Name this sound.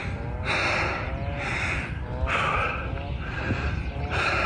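breathing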